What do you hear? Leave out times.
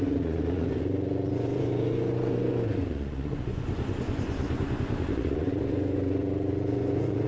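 Scooter engine running while riding slowly in traffic, its note rising as it speeds up and dropping as it slows, several times over.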